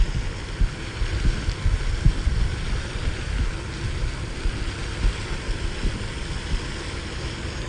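Wind buffeting the microphone in uneven low gusts, over a steady hiss.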